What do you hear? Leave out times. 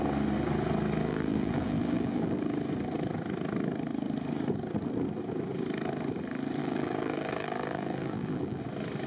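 AgustaWestland AW109 Grand helicopter's twin turbine engines and main rotor running steadily on the ground.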